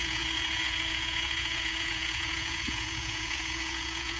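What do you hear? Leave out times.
Mini portable spin washing machine running its spin cycle, the small electric motor turning the basket at speed: a steady whir with a low hum held throughout.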